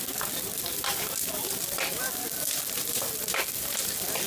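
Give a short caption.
Bonfire of wooden pallets crackling, with irregular sharp pops and snaps over a steady hiss of flame.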